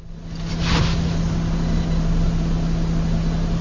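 A car door thumps shut at the very start, then the Land Rover Discovery's 3.0-litre turbocharged V6 diesel idles with a steady low hum, heard from inside the closed cabin.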